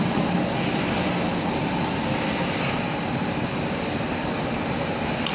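Steady mechanical background rumble and hiss with no rise or fall, with a light click near the end.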